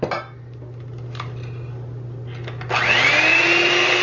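A sharp knock, then a few light taps; about three seconds in, an electric hand mixer switches on, its motor whine rising quickly to a steady speed as the beaters churn eggs into creamed butter and sugar.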